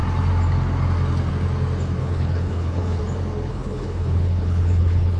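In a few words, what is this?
engine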